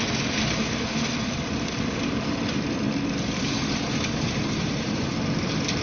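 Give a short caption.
Tractor engine running steadily at a distance as it works a towed leaf-collecting trailer: a continuous low drone.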